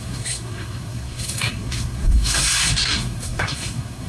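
Sharp fabric scissors cutting through the sewn layers of a tote bag in faint snips, about five of them, the longest about halfway in.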